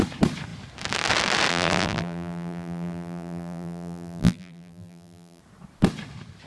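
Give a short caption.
Aerial fireworks bursting: about a dozen sharp bangs at irregular intervals, some in quick pairs or triplets.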